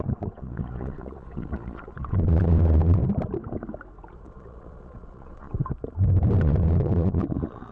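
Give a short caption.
Scuba diver breathing through a regulator underwater.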